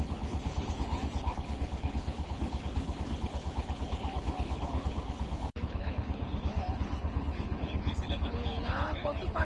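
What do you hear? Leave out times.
Engine of a wooden river boat running steadily, a fast, even low chugging throughout, with people talking over it.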